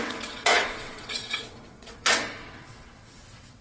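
Crushed ice poured from a metal scoop into a silver julep cup: three sudden clattering rushes, each dying away with a short metallic ring.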